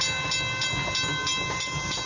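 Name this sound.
steam locomotive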